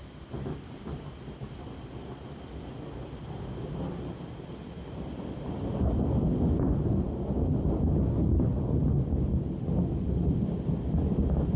Sound effects > Natural elements and explosions
THUN-Samsung Galaxy Smartphone, CU Thunder, Big, Loud, Boom, Rumble, Or Distant Cannons Nicholas Judy TDC
A big and loud thunder rumble and boom. Also sounds like cannons firing in distance.
big, fire, thunder, cannons, rumble, loud, Phone-recording